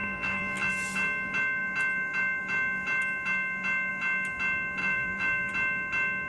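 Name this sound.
crossing bell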